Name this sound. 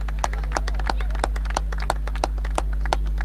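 clapping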